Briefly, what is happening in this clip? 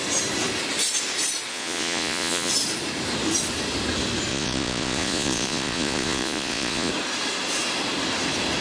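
Florida East Coast Railway freight train rolling past, its cars' wheels clacking over rail joints, with a faint, on-and-off wheel squeal.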